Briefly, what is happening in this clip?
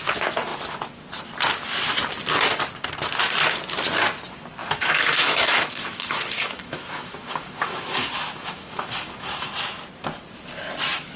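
Paper rustling and crinkling as the pages of a spiral-bound notebook are turned and folded back, in two long stretches of handling.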